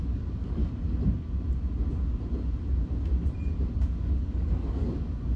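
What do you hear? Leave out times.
Commuter train running along the track, heard from inside a passenger coach: a steady low rumble of wheels on rail.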